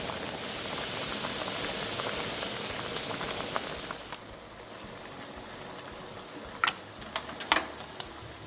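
A pot of liquid boiling on the stove, bubbling steadily. About halfway through the bubbling gets quieter, and two sharp clinks about a second apart come near the end.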